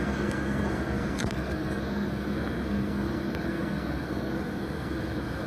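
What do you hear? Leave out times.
Helicopters in flight, their rotors and engines making a steady noise with a faint hum.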